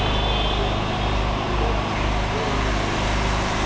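Steady low rumble of urban street background noise, such as traffic.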